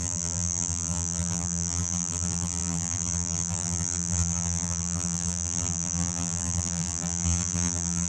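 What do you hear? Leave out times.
Steady outdoor ambience: a constant high-pitched insect drone over a low, even rumble.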